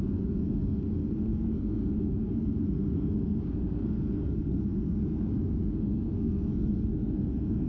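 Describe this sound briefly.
Cabin noise of a Southwest Boeing 737 rolling along the runway after landing: a loud, steady low rumble of the engines and rolling wheels.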